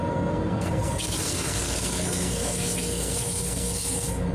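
Restroom faucet of an LIRR M7 railcar running into the sink. A short click comes just before the water starts about a second in, and the water stops shortly before the end, over the low steady rumble of the train.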